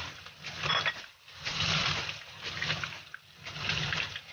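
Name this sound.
frying oil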